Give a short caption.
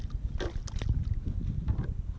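Water splashing beside a plastic kayak.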